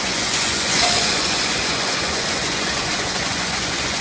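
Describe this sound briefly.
Belanger Freestyler rollover car wash running.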